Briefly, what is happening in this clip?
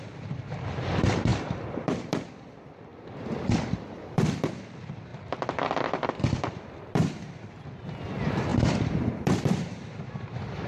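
Aerial fireworks display.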